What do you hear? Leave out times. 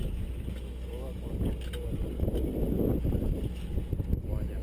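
Sportfishing boat's engine running with a steady low rumble under wind and sea wash, with faint voices of people on deck.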